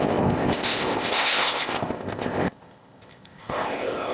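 Charcoal poured from a bag into a metal chimney starter: a clattering rattle for about two and a half seconds that stops suddenly. After a short pause there is a click, then a steady hiss from a hand torch being used to light the chimney.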